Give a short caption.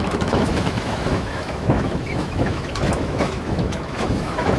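Tour boat moving along a canal: a steady low rumble and rushing noise, broken by frequent irregular knocks and clatters.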